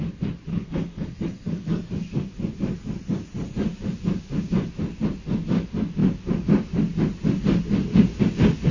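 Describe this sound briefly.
Steam locomotive 52.100, a German Class 52 two-cylinder 2-10-0, working hard as it pushes a rotary snow plough: a fast, even chuffing of exhaust beats with steam hiss from the cylinders. It grows steadily louder as the engine approaches.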